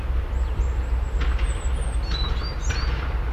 small train from Poznan, Skoki Poland
small diesel train from Poznan arriving to the platform in Skoki